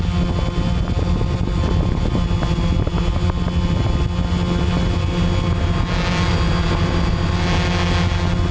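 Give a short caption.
DJI Phantom 1 quadcopter's four electric motors and propellers buzzing loud and steady, heard close from the camera on the drone in flight.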